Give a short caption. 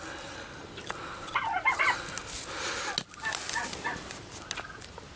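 Horse hoof nippers snapping through a pig's overgrown, very hard claws.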